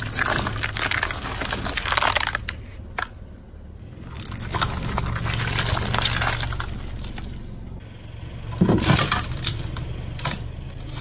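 A car tyre rolling over and crushing brittle objects, which crackle and snap in bursts, loudest about nine seconds in, over the car's steady low engine hum.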